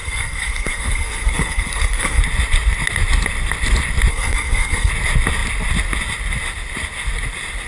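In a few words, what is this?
camera rubbing snow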